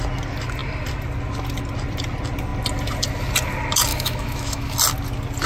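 Someone chewing and biting into food, with scattered short crunching clicks, the sharpest about three and a half and four and a half seconds in, over a steady low hum.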